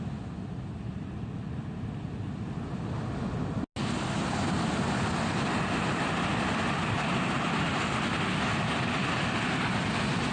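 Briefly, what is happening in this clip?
Ocean surf: a steady wash of breaking waves.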